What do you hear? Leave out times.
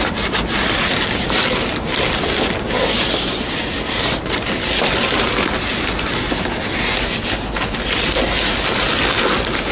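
Paper tissue rustling and crinkling in irregular scrapes as it wipes brake cleaner and protective oil off a new brake disc.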